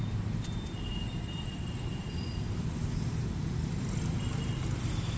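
Steady low rumble of road traffic, with faint thin high tones coming and going.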